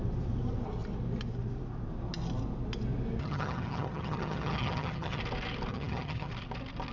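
Passion fruit syrup and espresso poured over ice, with a few sharp cracks and clicks from the ice. From about three and a half seconds in, a long bar spoon stirs the ice in a tall glass of passion fruit soda: a dense clinking rattle of ice against glass. A low steady hum runs underneath.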